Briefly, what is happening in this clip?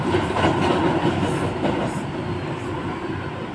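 Steady traffic rumble.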